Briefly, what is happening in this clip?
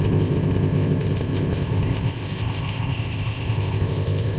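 Formula SAE race car's engine running at low revs right behind the onboard camera, steady for long stretches.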